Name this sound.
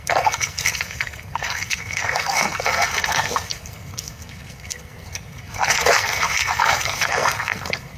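feet in mud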